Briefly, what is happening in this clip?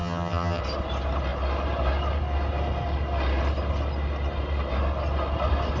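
Mini bulldozer working.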